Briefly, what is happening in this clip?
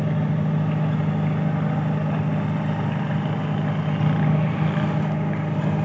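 ZCU-20 diesel-electric locomotive working under power after being notched up.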